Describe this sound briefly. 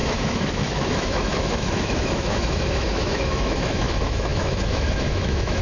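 Freight cars of a long mixed freight train rolling past close by: steady, loud noise of steel wheels on the rails, heaviest in the low end.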